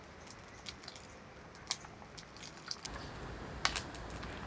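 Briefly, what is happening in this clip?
Diced vegetable cubes being scraped off a plate with a metal ladle into a pot of liquid.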